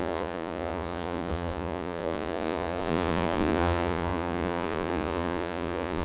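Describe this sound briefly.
Sea waves washing over shoreline rocks in a steady surge, with gusty wind rumbling on the microphone.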